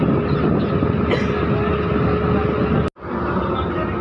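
Steady engine and road noise heard from inside a moving bus, with a constant hum. About three seconds in it drops out abruptly for a moment, then carries on with the hum a little lower.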